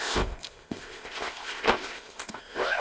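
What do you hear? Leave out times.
Portable PA subwoofer with satellite speakers lowered into its padded fabric carry bag: fabric rustling and scraping.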